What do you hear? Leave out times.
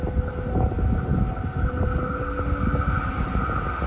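KRL Commuter Line electric multiple-unit train approaching and passing close by, wheels clicking rapidly over the rails.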